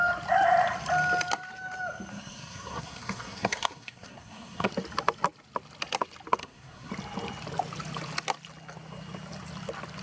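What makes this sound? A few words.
rooster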